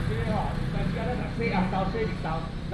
Pinghe St., Xihu Township - The sound of the vendor
in the market, The sound of the vendor, Traffic sound, sound of the birds